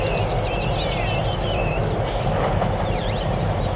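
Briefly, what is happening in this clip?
Birds chirping and calling over the low, steady rumble of two distant diesel-electric locomotives running light toward the listener.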